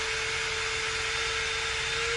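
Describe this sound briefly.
Dremel 4300 rotary tool's motor running, fitted with a freshly replaced field assembly.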